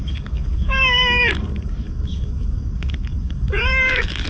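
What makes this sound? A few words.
cat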